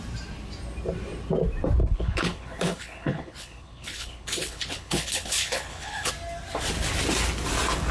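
Sonifer SF-6043 waffle maker's plastic lid being handled and shut: a few sharp clacks and knocks, then lighter handling clicks, with a steady hiss setting in near the end.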